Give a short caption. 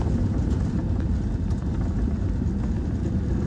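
Steady low rumble of an Airbus A320-200 in motion, even and unbroken, with no tones in it.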